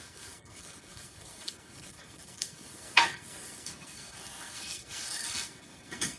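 A paintbrush stroking lightly over a canvas, a faint scratchy rub about five seconds in, with a sharp click about three seconds in and a softer tap near the end.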